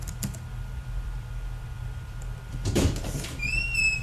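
A few faint computer keyboard keystrokes, with a sharper click about three seconds in, over a low steady hum. A brief high squeak comes near the end.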